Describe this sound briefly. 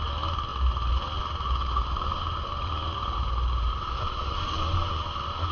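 Small single-cylinder two-stroke engine of a 1996 Suzuki LT80 ATV running, its revs rising and falling over and over as it rides.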